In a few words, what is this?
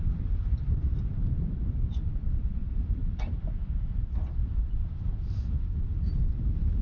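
trailer hitch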